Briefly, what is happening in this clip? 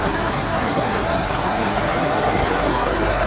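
Mercedes Actros 2545 tractor unit's six-cylinder diesel engine idling steadily.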